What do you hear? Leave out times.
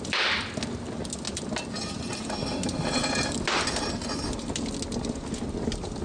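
Wood fire burning.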